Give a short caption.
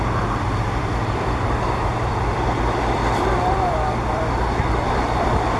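Steady outdoor background noise with faint distant voices.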